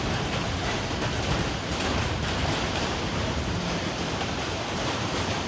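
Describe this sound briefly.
Hail falling hard: a steady, dense clatter of many stones striking the field and stands.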